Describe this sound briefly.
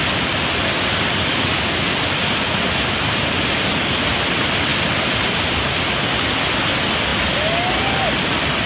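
Whitewater rapids: a loud, steady rush of churning water.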